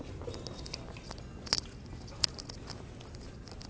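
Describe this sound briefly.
Irregular crackles, clicks and rustles of a phone being handled and brushing against clothing, over a faint low rumble.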